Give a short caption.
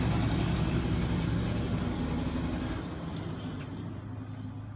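A large diesel vehicle engine running with a steady low hum.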